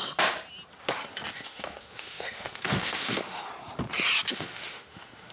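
The plastic packaging of an HDMI cable being handled and pulled open: irregular crackling, crinkling and sharp clicks, loudest in bursts about half a second in, about three seconds in and just after four seconds.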